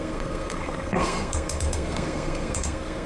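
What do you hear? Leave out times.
Scattered clicks of a computer mouse and keyboard, some in quick pairs and clusters.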